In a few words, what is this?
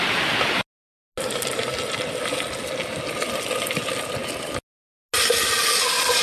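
sizzling food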